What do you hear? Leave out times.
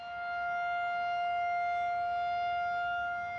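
Federal Signal 2001-SRNB electromechanical outdoor warning siren sounding its steady full-alert tone at one unchanging pitch, swelling and fading slowly as the single horn rotates.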